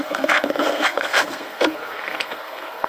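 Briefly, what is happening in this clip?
Footsteps and rustling through dry grass and low plants.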